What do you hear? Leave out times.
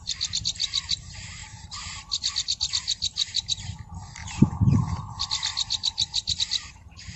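Nestlings begging in the nest.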